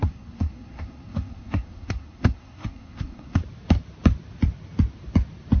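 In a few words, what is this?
dog tail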